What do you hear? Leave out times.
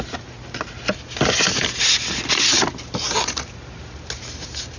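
A paper greeting-card envelope being handled and opened: scattered paper rustles and light taps.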